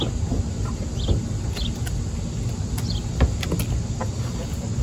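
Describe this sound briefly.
Scattered light clicks and knocks of a Ram 1500's plastic headlight assembly being unlatched, pulled free and handled, over a steady low rumble.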